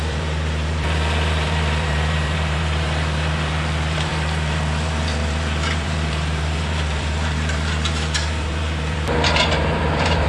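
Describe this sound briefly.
Kioti compact tractor's diesel engine running steadily as it pulls a landscape rake through wood shavings and dirt.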